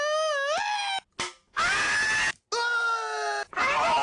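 A man screaming: several loud, high, held cries that waver in pitch, broken by short gaps, the last sagging slightly in pitch.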